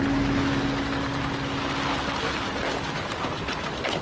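A car engine running outdoors, under an even hiss of outdoor noise; a steady hum fades out about three seconds in.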